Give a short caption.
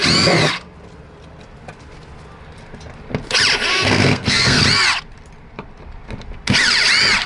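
Cordless drill-driver backing out the screws that hold an RV water heater's frame to the trailer wall, in four short bursts, the motor whine rising and falling in pitch with each squeeze of the trigger.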